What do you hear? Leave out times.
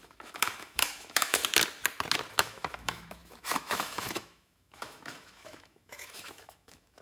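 Toy doll boxes being unpacked by hand: clear plastic window packaging and cardboard crinkling and rustling. There are two long bouts of dense crinkling, with scattered lighter rustles and clicks between and after them.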